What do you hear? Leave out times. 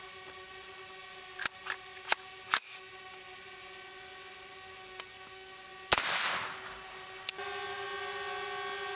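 Suppressed gunshots from a 10.5-inch AR-15 pistol fitted with a Griffin Armament Recce 7 suppressor, firing Wolf steel-case .223 ammunition. Two single shots come first.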